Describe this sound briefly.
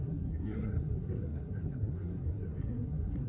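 Airbus A320 cabin noise heard from a window seat over the wing during the descent: a loud, steady, deep rumble of engines and airflow that holds level throughout.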